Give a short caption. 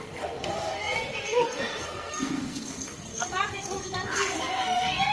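Several children talking and calling out over one another.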